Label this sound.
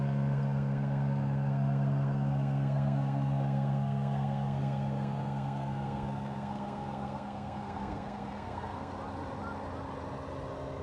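outboard motor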